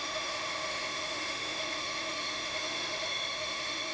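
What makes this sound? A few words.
bandsaw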